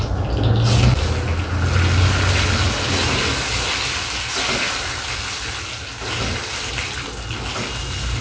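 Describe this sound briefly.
Tempering sizzling in hot oil in a small kadai: mustard seeds, cumin, chana and urad dal, curry leaves and two dried red chillies frying while a spoon stirs them.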